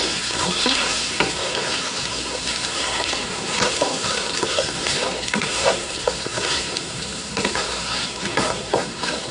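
Wooden spatula stirring ground beef and diced potatoes in a large pan: scattered scrapes and taps against the pan over the steady sizzle of the frying meat.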